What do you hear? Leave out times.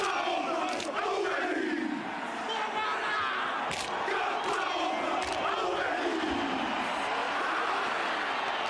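A rugby team performing a haka: a large group of men chanting and shouting in unison, in repeated rhythmic calls that fall in pitch, with occasional sharp slaps of hands on bodies.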